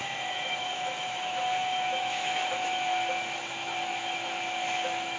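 CNC router running: a steady machine whine of several held tones over a noisy hum, with a faint tick repeating about twice a second.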